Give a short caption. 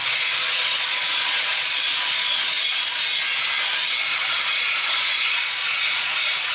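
Handheld electric angle grinder running against a rusty steel frame: a steady hiss of grinding over the motor's whine.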